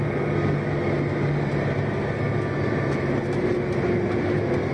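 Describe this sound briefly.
John Deere 8530 tractor's six-cylinder diesel and drivetrain running steadily under way, heard from inside the cab: an even engine hum with a faint whine above it.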